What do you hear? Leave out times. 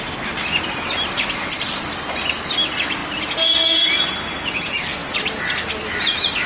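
Oriental magpie robin singing.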